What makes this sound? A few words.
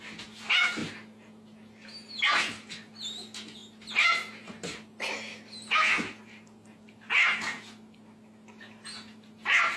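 dog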